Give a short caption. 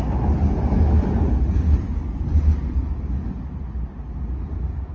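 Sound Transit Link light rail train moving past close by. It starts with a steady rumble and a thin electric whine.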